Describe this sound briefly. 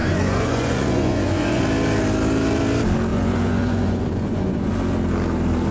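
ATV engine running under way, its pitch rising and falling repeatedly as the throttle is opened and eased.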